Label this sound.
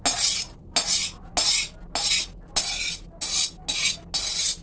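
spoon scraping pan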